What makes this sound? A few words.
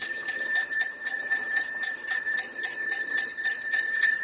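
bell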